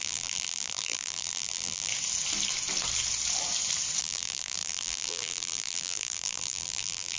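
Mustard seeds, green chillies and asafoetida frying in hot oil in a small steel pan: a steady sizzle with many small crackles, as in a tadka.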